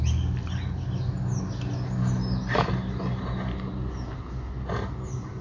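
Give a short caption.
Small songbirds chirping around a feeder: many short, high, falling chirps.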